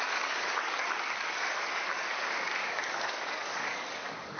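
Audience applauding, a steady round of clapping that thins out near the end.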